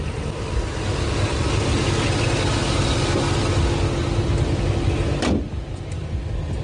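Cammed 5.3 L V8 of a Chevrolet Tahoe idling steadily, and a little past halfway the hood is slammed shut with a single loud bang.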